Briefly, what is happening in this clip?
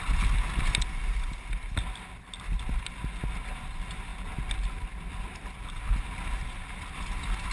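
Downhill mountain bike descending a rocky dirt trail, heard through a helmet-mounted action camera: wind buffets the microphone with a low rumble while tyres crunch over gravel and the bike rattles, with frequent sharp knocks over bumps.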